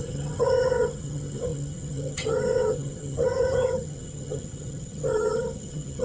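Cat yowling during mating, in six short, repeated, pitched calls about a second apart. A sharp click comes near the end.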